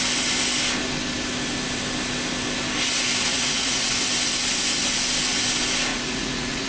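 Hot air rework station blowing a hissing jet of air onto the logic board to melt the solder under a small surface-mount component held in tweezers. The hiss cuts out about half a second in, comes back about two seconds later and stops again near the end, over a faint steady hum.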